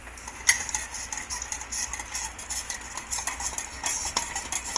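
Small clicks and scrapes of a hand handling the metal housing and trim of a recessed ceiling downlight, with one sharper click about half a second in, over a low steady hum.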